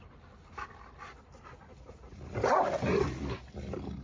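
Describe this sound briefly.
Giant schnauzers growling in a rough scuffle.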